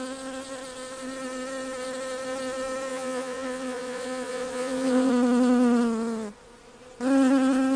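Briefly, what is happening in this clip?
A bee buzzing steadily at close range, a loud pitched drone.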